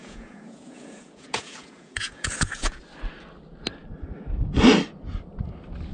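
Scrapes and sharp clicks of a climber pulling up a fixed rope on rock: hands, boots and gear knocking and scraping, with a cluster of clicks in the middle. A short loud rushing noise comes near the end.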